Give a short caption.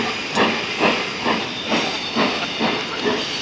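BR Standard Class 4 4-6-0 steam locomotive no. 75078 pulling away with a train.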